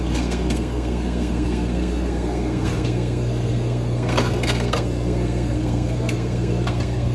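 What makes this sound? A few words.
machine hum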